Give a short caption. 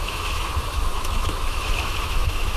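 Whitewater kayak running down a fast, high creek: a steady rush of water along the hull, broken by irregular splashes of paddle strokes, over a low rumble.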